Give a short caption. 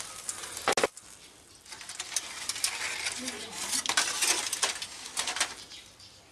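Aluminium foil crinkling and crackling in bursts as a foil tent is peeled off a roasting leg of goat.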